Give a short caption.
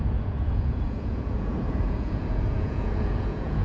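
Busy street ambience.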